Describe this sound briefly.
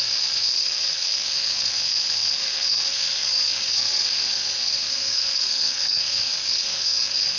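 Crickets chirping steadily, a continuous high-pitched trill that does not let up.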